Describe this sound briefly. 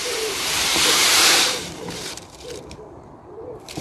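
Granulated sugar pouring from a paper bag onto plums in a stainless steel pot.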